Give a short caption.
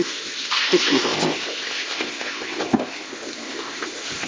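Water running steadily from a kitchen tap into the sink, as the freshly unclogged drain is tested.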